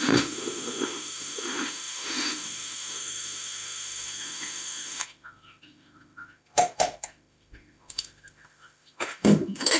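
Zulay Kitchen handheld milk frother running in a mug of milk, a steady whine with some sloshing, which cuts off suddenly about halfway. A few sharp clicks and knocks follow, the loudest near the end, as the frother is put down on the counter.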